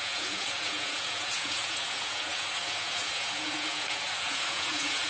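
Gram-flour-battered masala peanuts deep-frying in hot oil: a steady sizzle with a few sharp pops.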